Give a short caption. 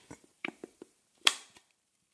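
Toddler smacking her lips while tasting ginger ale.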